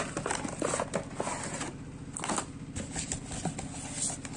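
Clear plastic blister packaging and its cardboard box being handled by hand as a tape tab is peeled off and the tray is opened: irregular plastic clicks, crackles and rustles, the sharpest one about two seconds in.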